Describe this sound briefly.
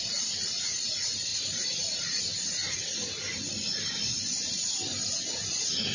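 Gas welding torch hissing steadily while its flame works filler rod into an aluminium pipe joint.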